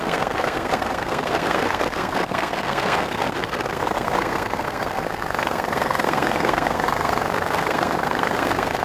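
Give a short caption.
Go-kart running at speed, heard from onboard with wind noise on the microphone; its engine pitch wavers gently up and down through the corners.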